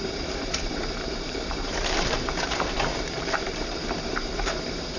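Spicy shabu-shabu broth boiling in a large pot, a steady bubbling hiss with scattered small pops and clicks, most of them a couple of seconds in, as vegetables are dropped in.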